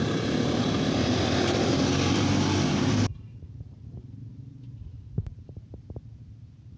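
Loud, steady sizzling of a wok of hot oil deep-frying fritters over a gas burner, cutting off suddenly about three seconds in. After that, faint clinks of plates and utensils.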